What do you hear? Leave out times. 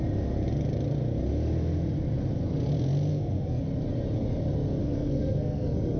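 Polaris Sportsman XP 1000 ATV's twin-cylinder engine idling.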